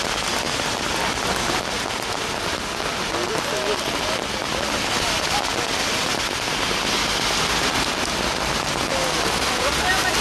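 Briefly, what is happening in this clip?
Heavy rain falling on pavement and road, a steady dense hiss.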